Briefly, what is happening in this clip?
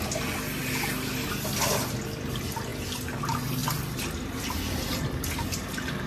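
Water from a pull-down kitchen faucet sprayer running over a puppy's wet, soapy coat and splashing and trickling into a stainless steel sink as the shampoo is rinsed out.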